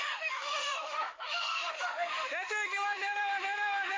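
A crowd of people shouting and calling over each other. From about two and a half seconds in, one voice holds a long, steady call above the rest.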